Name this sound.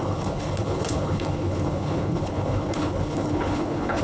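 cat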